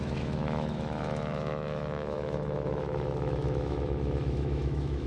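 Radial engines and propellers of two Stearman biplanes flying past low, a steady drone whose pitch falls as the planes go by, about a second in.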